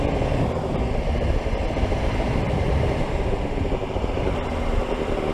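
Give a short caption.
Suzuki GSX-R600's inline-four engine running while riding, under heavy wind rumble on the rider's helmet microphone.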